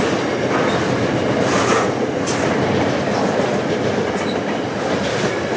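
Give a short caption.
Freight train of double-stacked container well wagons rolling past, a steady rumble with clickety-clack of wheels over the rail joints. There are occasional brief clanks and wheel squeals.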